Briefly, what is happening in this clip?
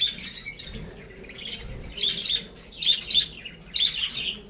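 A flock of cockatiels calling: repeated short squawks and chirps.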